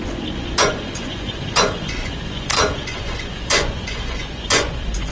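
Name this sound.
clock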